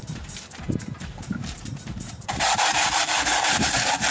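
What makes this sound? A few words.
sandpaper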